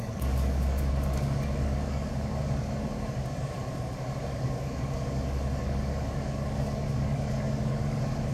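Car engine and road noise heard from inside the cabin while driving: a steady low hum that gets louder about half a second in and cuts off suddenly near the end.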